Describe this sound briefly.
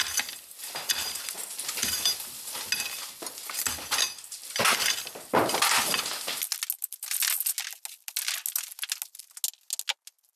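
Mattock chopping and scraping into packed earth and brick rubble, in uneven bursts of strikes with pieces of rubble clinking and clattering as they fall.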